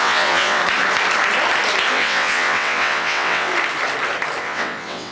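An audience applauding, with dense steady clapping that fades away near the end.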